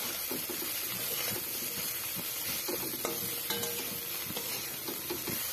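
Cut okra sizzling as it fries in oil in a metal kadhai, with a spatula scraping and knocking against the pan as it stirs.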